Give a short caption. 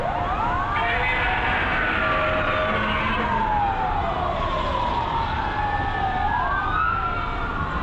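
Several sirens wailing over one another, each rising and falling in pitch.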